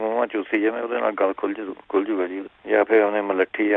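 Speech only: a person talking in Punjabi, with short pauses between phrases.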